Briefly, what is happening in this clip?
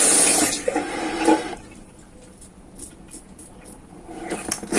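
Goodfellas Italiko double-edge safety razor with a Feather blade scraping through lathered stubble in short, quick strokes.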